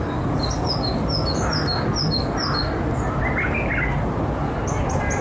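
Small songbirds singing faintly: a rapid series of thin, high, down-slurred notes for about two seconds, a short lower warble about three and a half seconds in, then three quick high notes near the end, over a steady low rumble.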